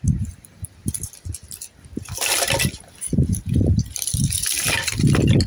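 Split wooden kindling sticks rustling and clattering as they are set down from a wool blanket onto paving stones, in two spells, about two seconds in and again around four seconds in. Irregular low thumps and rumble run underneath.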